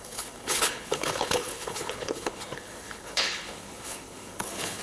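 Handling noise as welding gauntlets are pulled on and welding gear is picked up: scattered light knocks and clicks, the sharpest about one and a half seconds in, and a brief rustle a little past three seconds.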